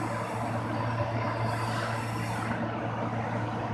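GTAW (TIG) welding on steel pipe: a steady low hum with a broad hiss over it from the welding set and the running shop. The high part of the hiss thins out about three seconds in.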